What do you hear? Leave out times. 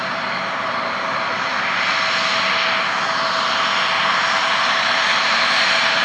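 Bombardier CRJ regional jet's twin rear-mounted turbofans running at taxi power as it rolls past, a steady high whine over a roar.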